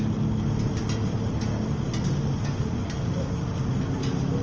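A steady low hum with a scatter of faint, sharp ticks at irregular intervals, roughly one every half second.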